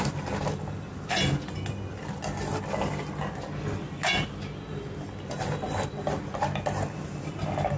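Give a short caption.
Soaked chana dal being tipped and scraped by hand from a steel bowl into a stainless steel mixer-grinder jar.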